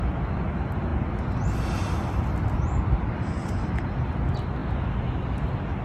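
Steady low rumbling background noise, with a few faint short high chirps now and then.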